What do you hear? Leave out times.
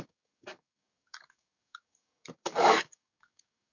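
A few scattered handling clicks.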